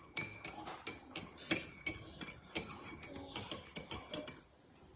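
Metal spoon clinking against a ceramic mug: a quick, uneven run of ringing clinks that stops about four and a half seconds in.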